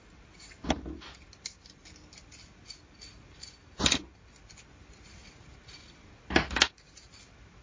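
Small metal nuts and washers clinking as they are picked from a pile and fitted onto the ends of rods. Sharp clicks come about half a second in, about three and a half seconds in, and as a quick pair late on, with lighter ticks between.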